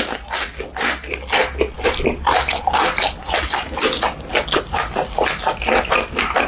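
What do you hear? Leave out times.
Close-up chewing and crunching of deep-fried breaded food.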